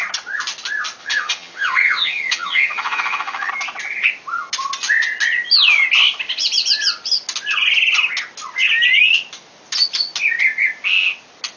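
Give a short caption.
White-rumped shama singing: a varied, loud run of whistled phrases with rising and falling notes, rapid trills and sharp clicks between them.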